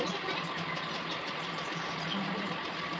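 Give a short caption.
A small motor running steadily: an even whirring hum with a faint high whine.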